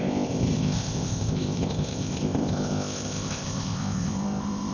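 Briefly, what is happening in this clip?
Vintage motorcycle engines running as the bikes ride slowly past.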